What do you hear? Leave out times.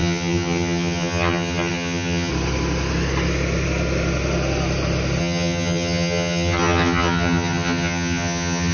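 Tata Hitachi crawler excavator's diesel engine running steadily under load as its bucket digs into and turns over a pile of cement, sand and stone chips, with a few scraping knocks from the bucket.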